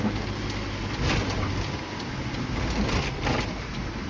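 Inside a moving car on a rain-soaked road: a steady hiss of tyres on wet tarmac and rain, over a low engine hum. The windscreen wipers sweep across the glass about every two seconds, each pass a short swish.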